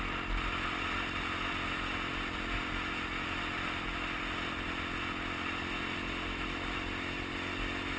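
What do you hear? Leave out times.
Suzuki DR-Z dual-sport motorcycle's single-cylinder four-stroke engine running steadily at road cruising speed, heard from the rider's seat with wind rushing past.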